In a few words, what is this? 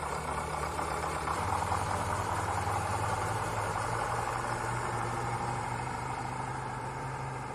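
truck engine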